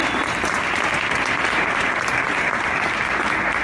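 Audience applauding, with sharp single claps standing out against the steady patter of the crowd.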